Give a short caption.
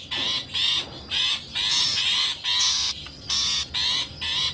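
Long-tailed shrike (pentet) giving loud, harsh, rapid scolding calls in quick bursts over and over, as played on a bird-trapping lure recording.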